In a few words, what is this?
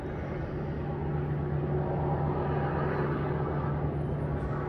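road traffic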